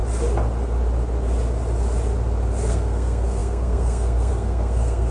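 Hand scrubbing of a wall with a sponge or brush: soft, irregular rubbing swishes, over a steady low hum.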